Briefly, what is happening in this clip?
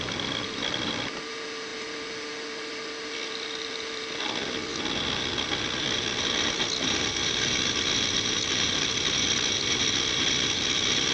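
A PM-25MV benchtop milling machine's spindle running with a steady hum while the cutter takes passes along an angled face of the workpiece.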